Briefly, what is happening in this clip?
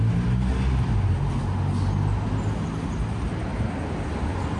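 City street traffic.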